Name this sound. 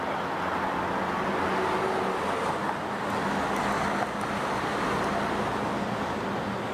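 jet airliner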